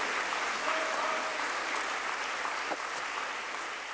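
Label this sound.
audience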